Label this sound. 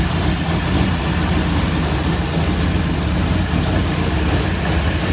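car engine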